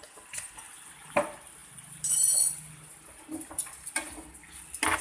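A spoon clinking and scraping in a frying pan of stir-frying beef, with one loud, bright ringing clink about two seconds in, over a faint sizzle.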